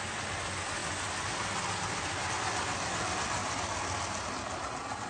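OO gauge model trains running on the track: a steady whirring rattle of wheels on rails and small motors. It swells as a train passes close by around the middle, then fades toward the end.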